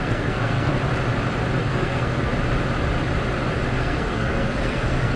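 Steady engine hum and tyre noise heard from inside a vehicle's cab, cruising at about 34 mph on a wet, slushy road.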